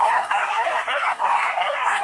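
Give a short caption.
A pack of hunting dogs barking and yelping all at once, with no break.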